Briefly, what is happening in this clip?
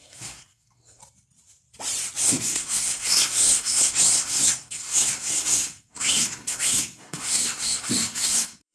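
Black ink being rubbed back and forth through the mesh of a screen-printing screen onto cloth beneath, with a scratchy rubbing sound.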